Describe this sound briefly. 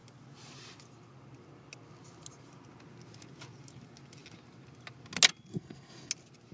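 A small blade cutting back the plastic sheathing on a car's OBD2 port wiring harness: light scrapes and scattered clicks of plastic.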